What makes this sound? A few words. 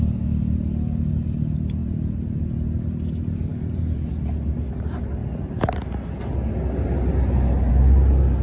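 vehicle engine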